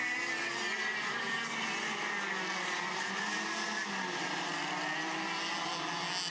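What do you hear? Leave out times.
Several racing go-kart engines running on a circuit, their pitch rising and falling continuously as the karts accelerate and slow through the corners.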